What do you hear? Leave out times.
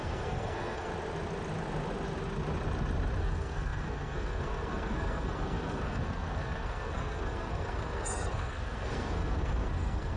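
City traffic heard from a moving bicycle: vehicle engines running close alongside, over a steady low rumble of wind on the microphone and road noise.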